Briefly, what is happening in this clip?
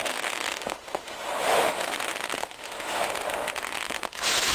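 Black-powder skyrockets launching.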